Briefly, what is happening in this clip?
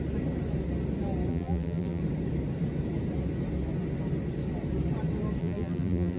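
Boeing 787 Dreamliner's jet engines at taxi power, a steady low rumble heard through terminal window glass.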